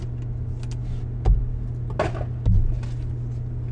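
Trading cards and a clear plastic card sleeve handled on a table: a few short taps and clicks, then a louder thump, over a steady low hum.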